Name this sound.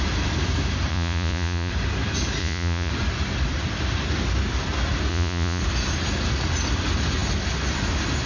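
freight train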